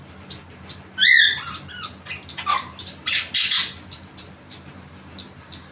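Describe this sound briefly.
Pet parrots, an African grey among them, squawking and chattering.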